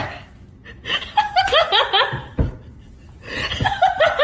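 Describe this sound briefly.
A person laughing.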